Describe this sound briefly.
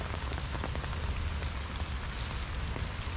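Steady rain falling: an even hiss with many small drop ticks, over a low steady rumble.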